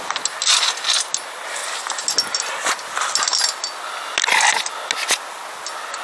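Via ferrata climbing gear clinking and jangling: metal carabiners and harness hardware knocking together in scattered clicks, with a tighter cluster about four to four and a half seconds in.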